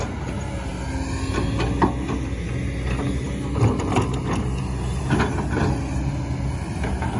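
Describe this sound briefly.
Kobelco crawler excavator's diesel engine running steadily, with several short sharp clanks and knocks as the machine works.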